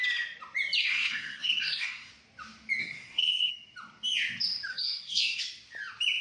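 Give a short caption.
Caged chopi blackbirds (pássaro-preto) singing.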